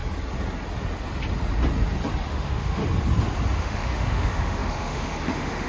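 Two coupled Class 165 diesel multiple units running slowly into the station past the platform: a steady low diesel rumble, with a few wheel clicks over the rail joints partway through.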